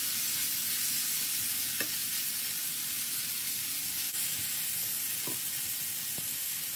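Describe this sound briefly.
Beef steak frying in a ridged grill pan with butter: a steady sizzle with scattered pops and crackles, swelling louder several times.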